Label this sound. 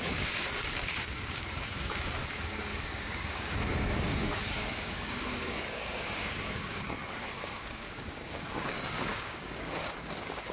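wind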